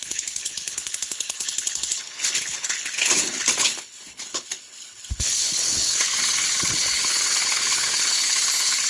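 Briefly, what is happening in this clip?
Battery-powered Thomas & Friends toy engines pushing against each other on plastic track: a steady whir and rattle of small motors and gears, with a few sharp clicks.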